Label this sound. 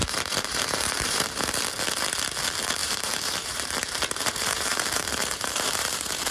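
welder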